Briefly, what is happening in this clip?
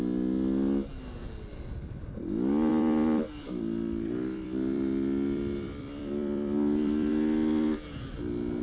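Motorcycle engine under hard throttle during wheelies. The revs climb, drop away and climb again several times.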